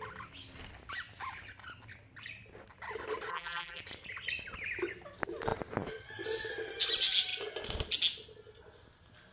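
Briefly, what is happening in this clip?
Pet budgerigars chirping and squawking in many short, high calls.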